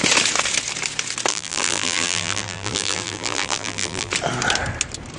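Trash being rummaged through in a dumpster: plastic bags and packaging crinkling and rustling, with irregular small clicks and knocks as things are shifted.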